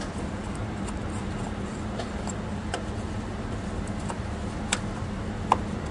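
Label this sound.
electrical connector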